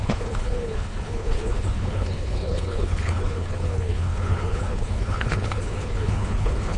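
A pigeon cooing: a long run of low, soft coo notes repeated one after another, with a few faint higher bird chirps and occasional clicks behind it.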